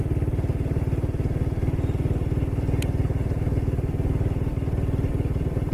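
Motorcycle engine running steadily at a low, even road speed, heard close up from the rider's seat. One small click about halfway through.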